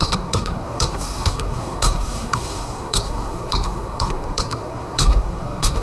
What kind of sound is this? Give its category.
Sound effects > Objects / House appliances